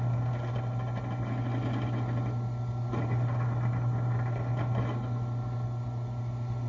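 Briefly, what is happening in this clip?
Benchtop drill press motor running steadily with a low hum as the bit bores a 5/16-inch hole through a soft polyurethane plow cutting edge, with a few brief scraping sounds from the bit in the material.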